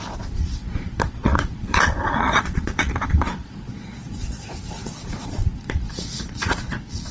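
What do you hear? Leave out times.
Old book pages being rubbed and handled on a work mat while ink is dabbed onto them with a small applicator: soft, irregular paper rustling and scraping.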